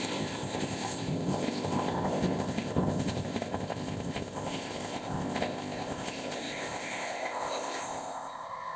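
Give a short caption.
WAP-7 electric locomotive's air horn sounding one long blast with a few brief breaks.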